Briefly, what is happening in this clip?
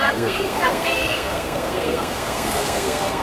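Indoor swimming pool race noise: a steady wash of swimmers' splashing and spectators' voices.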